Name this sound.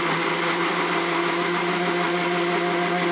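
mixer grinder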